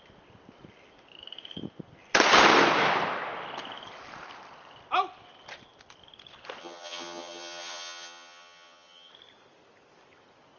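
A single shotgun shot about a quarter of the way in, its echo trailing off over a second or so. A few seconds later a retriever leaps off its platform and splashes into the pond. Short high chirps recur throughout.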